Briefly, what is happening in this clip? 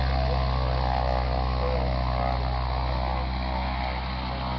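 Single-engine biplane's piston engine and propeller running as it taxis off across the grass.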